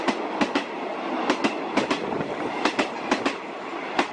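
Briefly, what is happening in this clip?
A State Railway of Thailand passenger train passes close by. First comes a loud, steady drone from the diesel locomotive's engine as it approaches.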